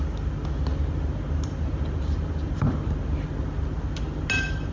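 A single dull knock about three seconds in, then near the end a metal spoon clinks against a glass bowl with a short ring. A low steady hum runs underneath.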